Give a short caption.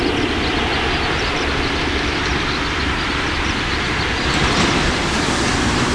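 Distant jet engine noise of a Thai Airways Airbus A330 passing high overhead.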